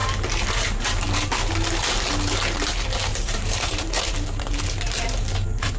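Plastic instant mi goreng noodle packet crinkling and rustling in the hands as it is torn open and the noodle block and seasoning sachets are pulled out. Irregular crackles that thin out near the end.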